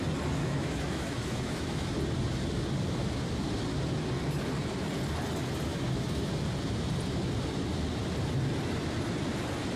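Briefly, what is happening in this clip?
Loaded double-stack container well cars of a freight train rolling steadily past close by: a continuous rumble and rattle of steel wheels on rail.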